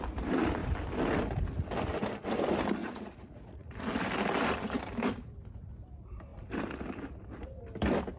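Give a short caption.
Ice cubes crunching and rattling in rough bursts, with a few sharp knocks, as bagged ice is broken up and handled into a plastic cooler for an ice bath.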